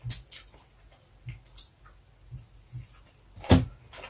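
Close-miked mouth sounds of someone eating: wet chewing and lip smacks in short, irregular clicks, with one louder smack about three-quarters of the way through.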